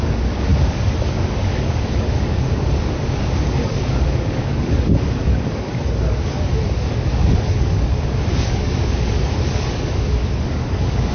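Wind buffeting the microphone on a moving lake ferry, over a low rumble of the boat and water rushing past, with one short knock about five seconds in.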